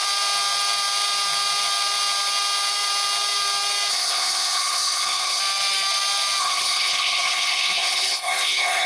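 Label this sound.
blender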